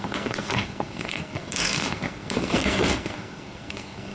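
Plastic packaging crinkling in several short bursts as a pack of ski dampening strips is handled and put down on a plastic sheet. It goes quiet in the last second or so.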